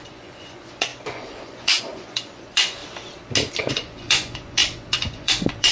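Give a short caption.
AR-15 trigger and hammer being worked back and forth by hand, giving a string of sharp metallic clicks.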